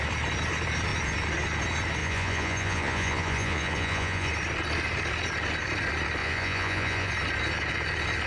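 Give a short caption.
Borewell drilling rig's engine running steadily and loudly, with a low hum under a constant mechanical din.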